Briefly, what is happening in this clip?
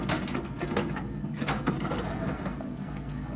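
SANY crawler excavator's engine running steadily while its steel bucket scrapes and knocks through broken concrete slabs and rubble.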